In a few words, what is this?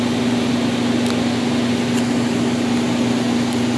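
machine hum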